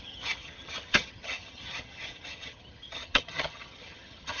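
A hoe chopping and scraping through a heap of cement-and-sand mortar mix being mixed by hand, with two sharp knocks and soft gritty scrapes between them.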